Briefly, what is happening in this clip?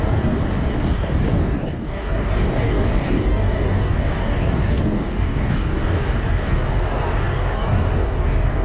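Triumph Tiger 1200 three-cylinder motorcycle engine running while riding, with wind and road noise over a steady low hum.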